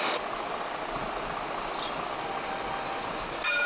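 Alstom Citadis tram passing close with electric motor whine and rolling noise, cut off abruptly a third of a second in. Then a quieter steady background while a tram approaches, and near the end one sudden ringing strike with several tones that fades, like a tram's warning bell.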